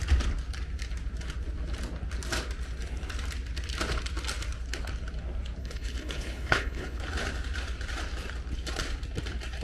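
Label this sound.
wrapping paper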